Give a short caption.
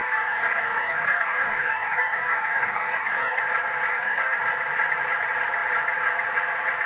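Sound decoder in an OO gauge model Class 47 locomotive playing its Sulzer diesel engine idling steadily, heard through the model's small speaker.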